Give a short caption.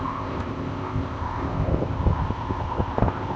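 Jet aircraft engines passing by overhead: a steady whine that falls slowly in pitch as the aircraft goes past, over a low rumble.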